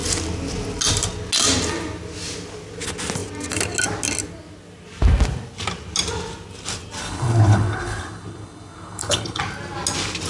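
Kitchen utensils and a knife handled at a sink: scattered clinks, taps and knocks, the loudest about one and a half seconds in, with a dull thump midway.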